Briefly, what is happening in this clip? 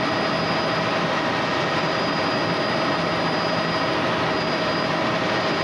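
Helicopter cabin noise: the engine and rotor running steadily in flight, a constant rush with a steady whine over it that does not change.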